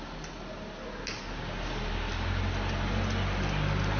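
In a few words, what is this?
motor hum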